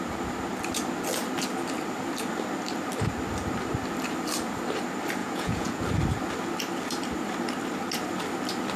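Close-up eating sounds: small scattered clicks and smacks from chewing and from fingers working rice and curry on a steel plate, with a couple of soft low thumps around the middle.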